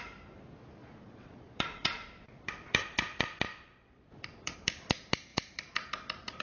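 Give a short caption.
Small hammer tapping a steel punch held on a thin metal plate, sharp metallic taps that ring briefly. They come in a few short groups.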